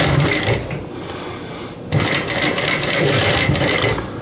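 Singer sewing machine stitching in two short runs, about a second of rapid needle strokes at the start, then a pause, then about two seconds more. It is sewing the final centimetres of the seam that sets a shirt sleeve into the armhole.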